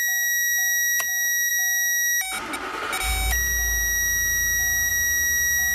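Power Probe circuit tester sounding a steady high tone while it reads 12 volts on the accessory wire. About two and a half seconds in, the tone breaks off under the noise of the 2010 Ford Expedition's 5.4-litre V8 cranking and starting, because accessory power cuts out during cranking. The high tone then returns over the engine idling, and near the end it changes to a lower tone.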